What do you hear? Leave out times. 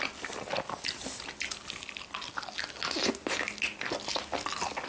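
Biting into and chewing spicy mala-sauced chicken wings and drumsticks, close to the microphone, with irregular sharp crunches and chewing throughout.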